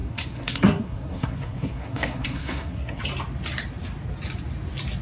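Light rustles and scattered clicks of cardboard and plastic toy packaging being handled, with one louder knock about a second in.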